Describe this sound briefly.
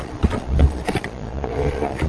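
Cardboard box being opened and handled: scrapes and light clicks of cardboard.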